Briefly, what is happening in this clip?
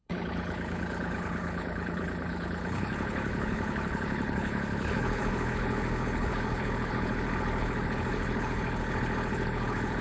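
Kubota D1703 three-cylinder direct-injection diesel in an L2501 tractor running steadily, with its injection timing advanced.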